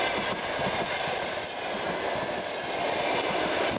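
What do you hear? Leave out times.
Train of passenger coaches passing close by at speed: loud, steady noise of the wheels running on the rails.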